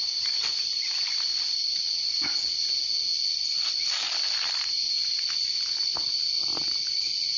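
A steady high-pitched insect chorus, with a few soft clicks and rustles over it, cutting off abruptly near the end.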